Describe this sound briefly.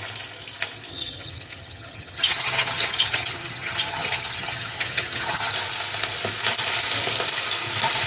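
Onion, potato and gram-flour fritters deep-frying in hot oil.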